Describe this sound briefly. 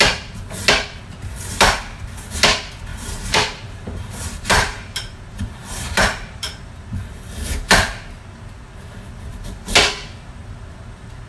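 Kitchen knife chopping a carrot on a wooden cutting board.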